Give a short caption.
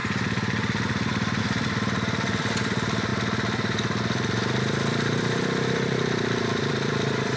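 Small mini bike engines running.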